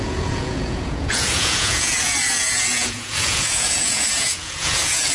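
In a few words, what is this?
angle grinder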